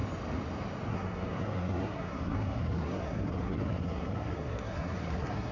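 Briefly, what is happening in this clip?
New York City subway train running along the track.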